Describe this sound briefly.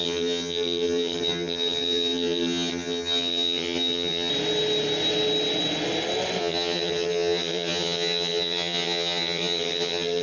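Bissell CleanView Swivel Pet upright bagless vacuum cleaner switched on, its motor rising quickly to a steady high whine as it runs over carpet.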